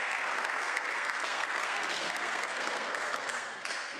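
Audience applauding, a dense spell of clapping that thins out and dies away near the end.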